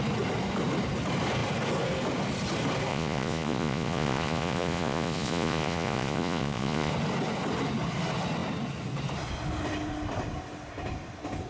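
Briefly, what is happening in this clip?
Sunrise Izumo 285-series electric sleeper train approaching and passing close by, its wheels clattering over rail joints.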